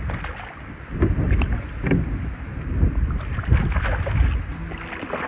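A big hooked fish thrashing and splashing at the surface beside a canoe, in irregular splashy bursts, with wind rumbling on the microphone.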